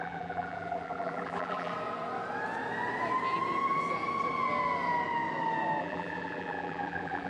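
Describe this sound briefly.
2003 Seagrave Marauder fire engine's siren wailing on an emergency response. It rises and falls in long, uneven sweeps.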